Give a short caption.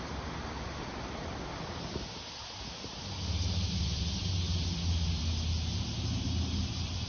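Outdoor street ambience: a steady hiss of road traffic with wind buffeting the microphone.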